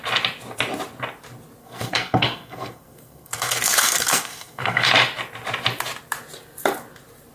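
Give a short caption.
A deck of oracle cards being shuffled by hand, in several bursts of quick clicking with short pauses between.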